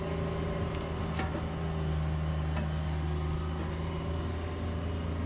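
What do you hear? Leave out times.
Cat 304 mini excavator's diesel engine running steadily under hydraulic load while the bucket digs soil, with a few short knocks and scrapes.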